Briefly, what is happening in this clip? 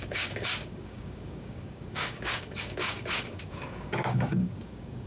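Hairbrush brushing through thick natural hair in short, quick strokes.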